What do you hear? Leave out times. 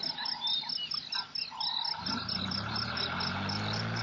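Frogs and insects calling at a waterhole.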